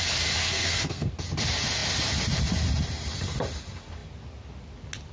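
Air suspension letting air out as the car lowers: a steady hiss that breaks off briefly about half a second in and stops about three and a half seconds in, with a single click shortly before it ends.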